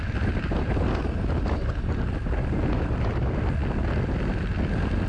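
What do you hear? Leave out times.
Motorcycle engine running at road speed with heavy wind rush on the camera microphone, steady throughout.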